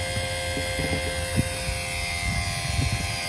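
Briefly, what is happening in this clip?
Small electric water transfer pump running with a steady hum, pumping water through a hose into an RV fresh water tank.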